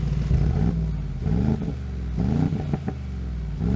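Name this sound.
car engine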